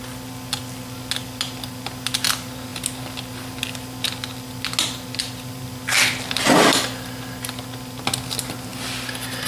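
Scattered small clicks and taps of a wiring connector being fitted together inside the metal chassis of a Sony EV-C3 8mm VCR, with one louder knock about six seconds in.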